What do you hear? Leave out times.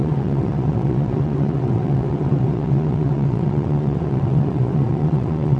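Steady low rushing noise inside the cabin of a Boeing 787-9 airliner.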